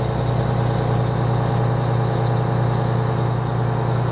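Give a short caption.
Detroit Diesel engine of a 1990 Pierce Arrow pumper fire engine idling steadily, heard from inside the cab, with a deep, even hum.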